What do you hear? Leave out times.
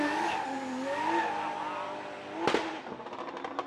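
Drift-built BMW coupe's engine revving up and down with the throttle through a slide, with tyre squeal.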